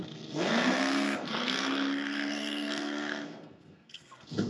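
Motorcycle burnout: the engine revs up and holds high revs for about three seconds while the rear tire spins on the pavement. The revs drop off, then climb again near the end.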